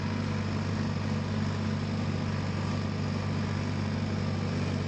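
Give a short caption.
Ford diesel tractor engine running at a steady speed while driving a rear PTO finish mower cutting grass.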